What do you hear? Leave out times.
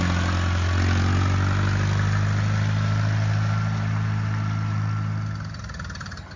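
Engines of the tractor and tow vehicles moving boat trailers, running at idle and low revs.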